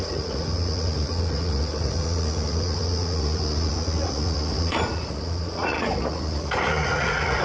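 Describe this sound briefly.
Truck-mounted borewell drilling rig running steadily, its engine giving a constant low hum.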